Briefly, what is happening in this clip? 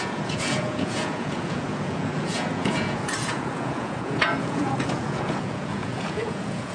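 Oil sizzling steadily on a flat steel griddle where an egg is frying. Over it come sharp metal clanks of utensils and pots.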